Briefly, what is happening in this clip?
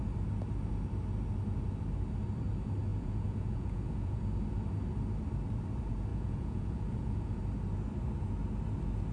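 Cabin noise inside a Boeing 737-800 on final approach: a steady, loud rumble of airflow and the CFM56-7B turbofan engines, with a constant hum and a faint high whine that shifts pitch briefly a couple of times.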